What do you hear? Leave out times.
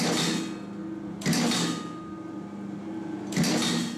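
2-ton roller clutch crimping press running with a steady motor hum.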